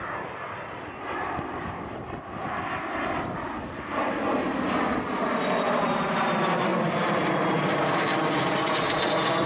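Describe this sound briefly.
Aero L-39 Albatros jet trainer's turbofan passing overhead.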